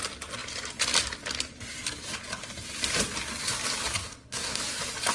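Plastic bag crinkling around a camshaft, then a cardboard shipping box being handled, in a continuous run of irregular crackles and light knocks.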